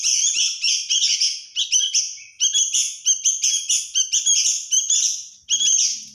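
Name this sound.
bulbul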